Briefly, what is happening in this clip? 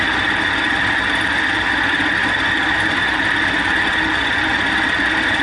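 Milling machine running with a fly cutter spinning in the spindle: a steady mechanical whine with a constant high squealing tone, unchanging throughout.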